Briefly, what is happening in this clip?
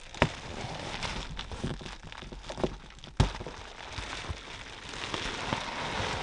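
Crinkling and rustling of material handled close to the microphone, with a few sharp knocks along the way.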